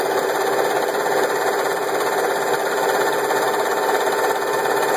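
Singer 353 Genie zigzag sewing machine running steadily at full speed, sewing its multi-stitch zigzag pattern; it stops suddenly near the end.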